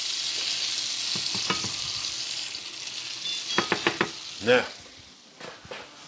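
A lemon-juice mixture sizzling in a hot skillet as it is stirred with a silicone spatula, with a quick run of sharp clicks about three and a half seconds in. The sizzle drops away about four and a half seconds in.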